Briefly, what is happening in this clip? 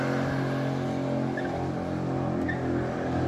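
5-litre V8 car doing a burnout, revving hard at high revs with tyres skidding.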